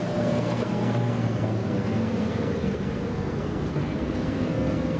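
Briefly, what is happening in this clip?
Outboard-powered boats running at speed through waves: engine drone under the rush of spray and water, with wind on the microphone.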